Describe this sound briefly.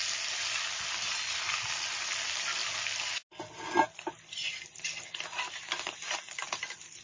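Whole fish deep-frying in hot oil in an iron wok.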